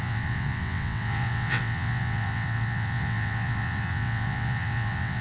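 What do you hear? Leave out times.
Diesel engine of a Komatsu crawler excavator running steadily while it digs and loads soil into a dump truck, with a few faint knocks along the way.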